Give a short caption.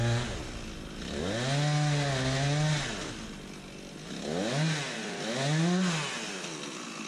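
Chainsaw idling.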